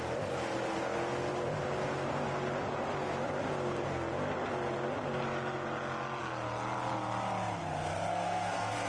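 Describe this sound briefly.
Racing jet boat's engine running hard, its pitch rising and falling several times as the throttle is worked.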